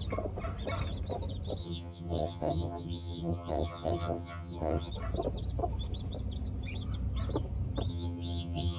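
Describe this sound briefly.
Young chicks peeping over and over in short, high, falling chirps while broody hens cluck low among them.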